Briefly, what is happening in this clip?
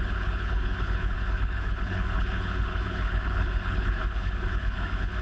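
CH-7 Kompress ultralight helicopter in steady low-level flight: its engine and rotor run at a constant pitch with a heavy low drone, heard close up from a camera on the landing skid.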